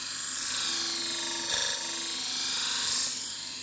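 A kitchen knife blade being ground on the spinning horizontal abrasive disc of an ADEMS Full Drive sharpening machine: a steady high grinding hiss that swells about two and then three seconds in, over a low motor hum.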